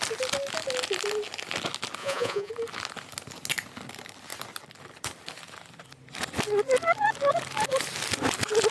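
Wrapping paper crinkling and rustling as a gift box is wrapped by hand, with several sharp crackles.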